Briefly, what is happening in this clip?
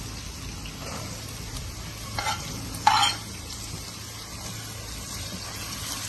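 Chopped onions frying in hot oil in a steel kadai, a steady low sizzle, with a metal spoon stirring them.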